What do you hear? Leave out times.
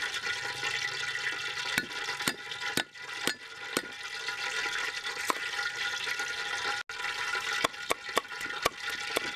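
Cleaver chopping scallions and garlic on a wooden cutting board, irregular sharp knocks over a loud steady hiss.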